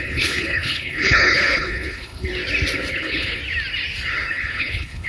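A hand tool scraping and poking through loose, crumbly soil in about five short bouts, with small birds chirping in the background.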